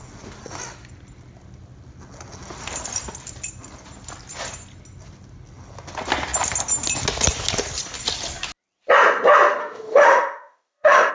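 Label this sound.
dog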